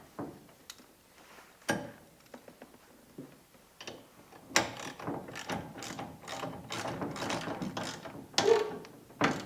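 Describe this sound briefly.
Ratchet wrench clicking in quick runs, with sharp metal clinks of wrenches and washers, as the 3/8-inch bolts of a mud motor's handle mount are tightened.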